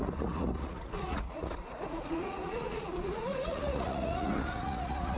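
Electric dirt bike's motor whining under way, its pitch wavering up and down with the throttle, over a low rumble of wind and trail noise.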